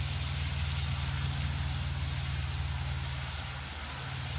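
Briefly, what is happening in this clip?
Compressor running with a steady low hum.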